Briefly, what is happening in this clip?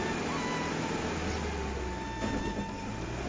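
Bus engine and road noise heard from inside a moving bus, a steady low hum with rushing noise.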